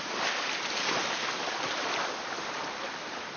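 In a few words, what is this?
ocean waves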